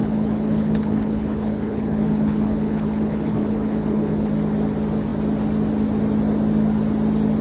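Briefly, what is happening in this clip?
Guinea pig chewing lettuce close to the microphone.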